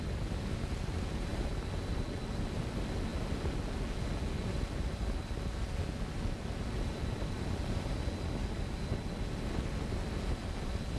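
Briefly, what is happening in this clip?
Multirotor drone's electric motors and propellers running steadily while it hovers, a constant loud whirring with a thin high whine held at one pitch.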